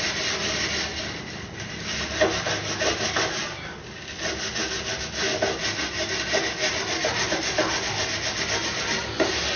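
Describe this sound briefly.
Stove being scrubbed clean with liquid soap.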